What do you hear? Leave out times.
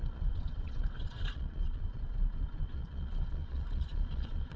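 A fishing boat's engine running steadily: a low drone with a fast, even pulse that holds throughout.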